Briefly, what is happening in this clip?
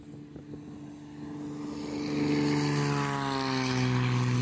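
Single-engine light propeller plane running at high power on its takeoff run.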